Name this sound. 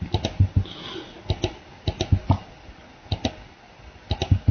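mouse and keyboard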